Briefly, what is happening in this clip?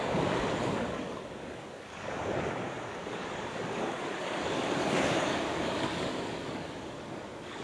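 Small Gulf of Mexico waves breaking on a sandy beach.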